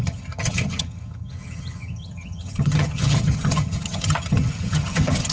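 Freshly caught crappie dumped from a bucket onto a pickup's truck bed, the wet fish slapping and flopping against the bed in a run of irregular patters and thumps, busiest over the second half.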